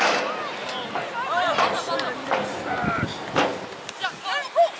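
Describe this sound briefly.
Players and spectators shouting and calling out during rugby play, several voices in short calls, with a few sharp knocks or claps among them.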